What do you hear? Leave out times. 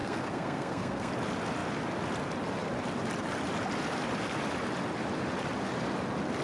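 Wind and lapping water on open water, an even rushing noise with wind buffeting the microphone, swelling in a few surges.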